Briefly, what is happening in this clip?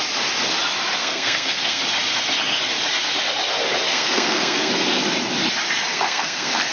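Pressure washer lance spraying a high-pressure jet of water onto a car's body and windows: a steady hiss.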